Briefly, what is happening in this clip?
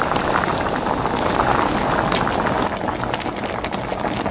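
Pumpkin and red bean porridge boiling hard in a pot.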